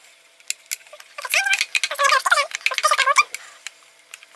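Damp cloth rubbed over the plastic of an intercom handset, squeaking in a run of high, wavering squeaks for about two seconds, starting about one and a half seconds in.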